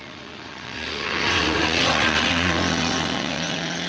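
An engine going past: a steady hum and hiss that swell about a second in, peak near the middle, then fade.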